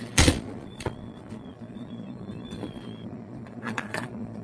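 Sugon hot air rework station blowing at 420 degrees with a steady low hum, heating a stuck component to desolder it from a graphics card. A sharp click about half a second in and a few lighter clicks later, from tools working on the board.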